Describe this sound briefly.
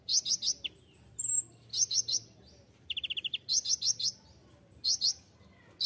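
Male kolibri ninja, a Leptocoma sunbird, singing.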